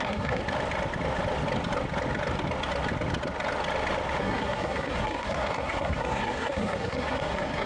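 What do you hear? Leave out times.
Small diesel switcher locomotive's engine running steadily as it pulls a flatcar along the track.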